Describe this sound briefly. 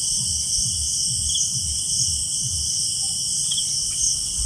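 Crickets and other night insects chirring in a steady, high, unbroken chorus over a low rumbling noise.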